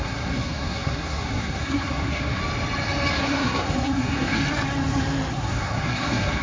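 Radio-controlled speedboat's motor running at speed with a steady whine that shifts slightly in pitch as the boat turns.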